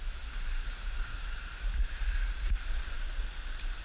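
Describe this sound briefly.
Steady low rumble of wind and lapping water on a wading angler's action camera.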